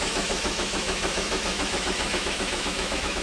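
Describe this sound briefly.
Steam engine driving a sawmill.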